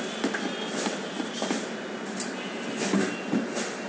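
Small hard objects being handled on a table: irregular light clicks, knocks and clinks, the loudest about three seconds in.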